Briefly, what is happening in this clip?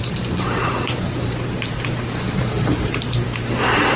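A quick run of fine clicks.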